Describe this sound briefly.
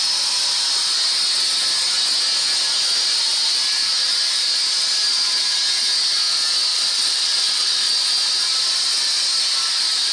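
Handheld power cutter running continuously as it cuts stone, giving a loud, steady, high-pitched whine.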